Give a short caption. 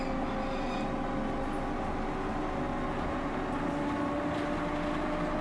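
Inside a Škoda 15Tr trolleybus under way: a steady ride noise with the electric traction drive's whine, several tones that slowly drift in pitch as the speed changes.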